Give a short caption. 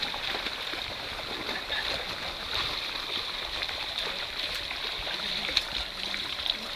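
Shallow stream water running steadily over bedrock, with small splashes from people wading and working a seine net in it.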